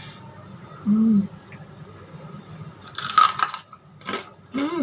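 A crisp deep-fried vegetable fritter (bala-bala) being torn apart by hand, giving a crackling crunch about three seconds in, followed by a few sharp crackles. A short vocal hum is heard about a second in.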